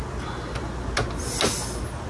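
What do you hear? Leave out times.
Scattered clicks, taps and light rattles of plastic casing parts and small screws being handled and pulled apart as a DVD player is dismantled.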